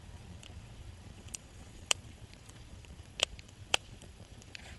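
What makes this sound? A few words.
campfire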